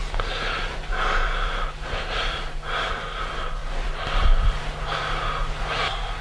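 A person breathing quickly and heavily, in regular rasping breaths about one to two a second, over a low steady hum.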